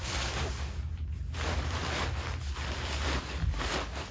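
Tent rainfly fabric rustling in repeated swishes as it is folded and smoothed by hand, over a steady low hum.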